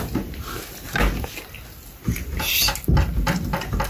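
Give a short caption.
Scattered light taps, scuffs and rustles from kittens scrabbling about and pawing at a person's leg for meat.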